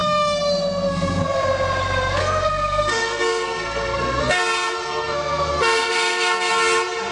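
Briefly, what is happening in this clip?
Fire apparatus responding on a city street.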